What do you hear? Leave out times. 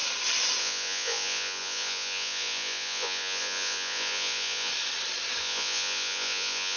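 Coarse bratwurst frying in hot oil in a cast-iron Dutch oven.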